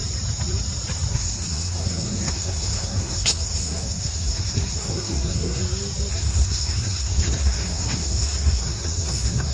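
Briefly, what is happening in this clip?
Steady high-pitched buzz of an insect chorus, held on two pitches without a break, over a low rumble and a few faint clicks.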